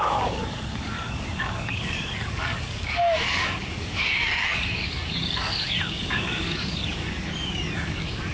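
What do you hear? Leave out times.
Black swans and their cygnets calling softly at close range.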